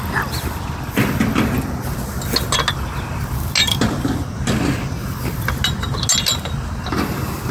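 Chain-link fence mesh rattling and clinking as a hand pushes and shakes it: a string of sharp metallic clinks, the loudest pair about six seconds in, over a steady low rumble.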